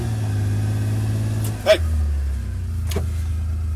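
Engine of an open-sided, roll-caged vehicle running steadily at idle; its low note steps down in pitch about two seconds in. Two short vocal sounds break in briefly.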